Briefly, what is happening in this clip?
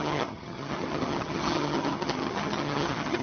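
Outboard motor of a pontoon boat running hard as the boat drives through thin river ice, with rough crackling and gusty rumble throughout.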